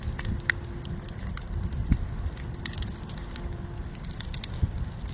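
Brush bonfire of dry branches burning, the twigs crackling and popping irregularly over a low rumble.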